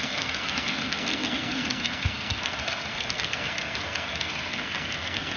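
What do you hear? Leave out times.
Bachmann N-scale 0-6-0 model locomotive running smoothly around its track: a faint steady whir with light clicking of wheels on the rails.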